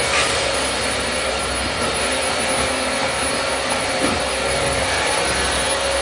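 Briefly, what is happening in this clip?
Dyson DC25 Animal upright vacuum cleaner running steadily, its motor holding one steady whine. A few sharp knocks break in as the machine is bumped and moved across a wood floor.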